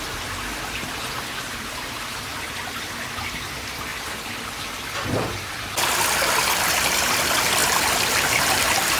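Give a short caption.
Water of a small ditch stream babbling steadily over stones.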